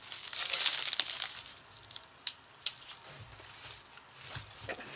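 Padded mailer envelope crinkling and rustling as it is handled and opened, with two sharp clicks about halfway through.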